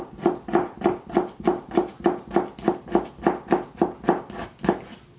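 Kitchen knife chopping pickles on a cutting board in quick, even strokes, about four a second, stopping about five seconds in.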